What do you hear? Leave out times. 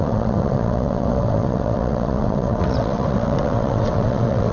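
Steady outdoor background rumble at an even level, with a few faint, short high chirps and light clicks scattered through it.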